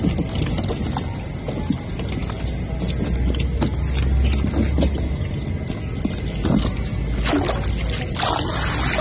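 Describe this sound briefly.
Water trickling and sloshing, with scattered light knocks.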